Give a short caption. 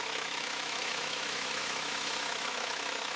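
Farmi CH260 HFC disc wood chipper chipping sawmill slabs: a dense crackle of wood being cut and thrown, over the steady hum of the running drive.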